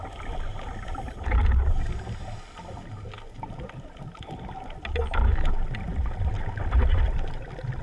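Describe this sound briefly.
Underwater sound through a camera's waterproof housing as a diver swims: a steady low rumble of water moving past the housing.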